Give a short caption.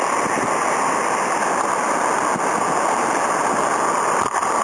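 Water rushing over a river dam, a loud steady roar of falling and churning water, with a few splashes or knocks.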